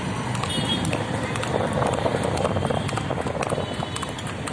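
Hooves of a ridden horse clattering on an asphalt road, a quick irregular run of sharp clicks over steady street noise.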